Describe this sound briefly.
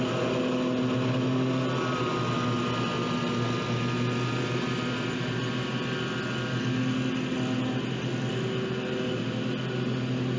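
Two Scag zero-turn riding mowers running at mowing speed, a steady engine hum whose pitch shifts a little as they turn and move about the lawn.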